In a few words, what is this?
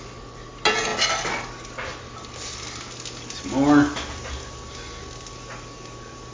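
spoon in pan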